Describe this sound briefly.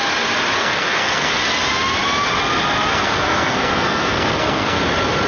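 Boeing 777-200ER's Rolls-Royce Trent 800 jet engines spooling up for takeoff.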